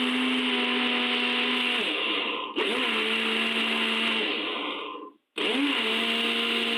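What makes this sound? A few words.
blender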